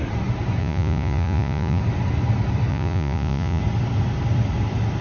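Pickup truck engine idling, a steady low hum heard from inside the cab.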